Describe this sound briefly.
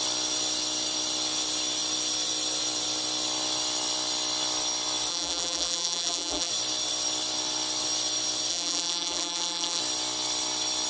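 DeWalt DCG405F 18V cordless angle grinder with a segmented diamond blade cutting through installed marble tile, running steadily with a high whine.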